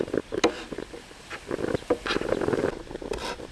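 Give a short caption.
Cleaver chopping cilantro on a wooden cutting board.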